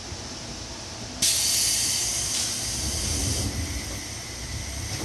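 Seibu 2000 series electric train: a sudden loud burst of compressed-air hiss starts about a second in and cuts off about two seconds later, over the car's steady low rumble.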